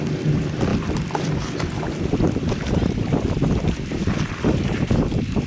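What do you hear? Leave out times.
Wind buffeting the microphone on open water, gusting unevenly with several stronger surges, over a faint steady low hum.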